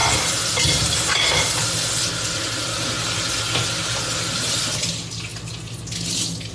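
Water running from a kitchen tap, with a couple of sharp knocks in the first second and a half; the water shuts off about five seconds in. A low steady hum runs underneath.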